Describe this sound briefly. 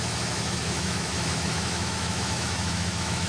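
Ford 300 cubic-inch inline-six fires up on a newly installed carburetor and runs steadily.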